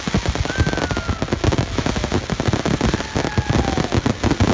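Fireworks display at full intensity: rapid, continuous bangs and crackling shells, many in quick succession.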